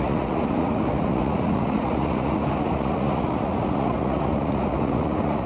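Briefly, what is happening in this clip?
Heavy surf from a storm-driven sea breaking over rocks and a concrete pier: a loud, steady rush of crashing and churning water.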